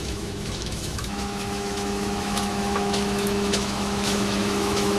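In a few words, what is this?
electric train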